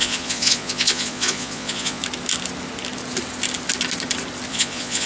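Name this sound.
transmission gears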